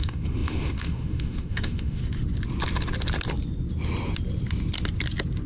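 Small irregular clicks and crackles of hands handling a crappie and working a hair jig out of its mouth, over a steady low rumble.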